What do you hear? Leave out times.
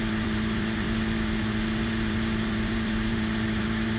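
Light biplane's engine and propeller running at a steady cruise, one unchanging hum, under the rush of slipstream over a wing-mounted microphone.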